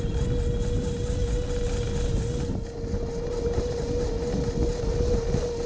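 Electric rear hub motor of an e-bike running under throttle with a steady whine, over wind rumble on the camera microphone and tyres rolling on a dirt trail.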